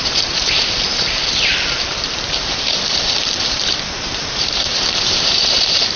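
South American coatis foraging on the forest floor: their feet and snouts rustle, scratch and crackle through dry leaf litter and palm fronds in irregular bursts, over a steady background hiss. A single short falling whistle sounds about a second in.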